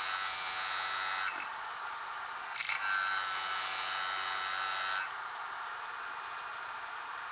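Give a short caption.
Jool Tool sharpener's motor running steadily, with loud spells of grinding as a tool edge is held to its abrasive disc.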